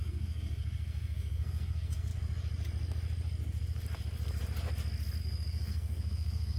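Vehicle engine running nearby at low revs as it is turned around: a steady low rumble with an even pulse.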